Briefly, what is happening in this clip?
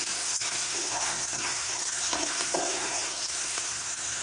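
Chopped green chillies, ginger and coarsely ground whole spices sizzling in hot oil in a nonstick frying pan as a wooden spatula stirs them. A steady hiss with scattered small pops and spatula scrapes.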